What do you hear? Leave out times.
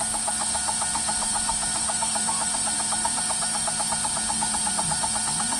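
Ortur Laser Master 3 laser engraver at work: its stepper motors buzz rhythmically as the laser head sweeps over the board, over a steady hum.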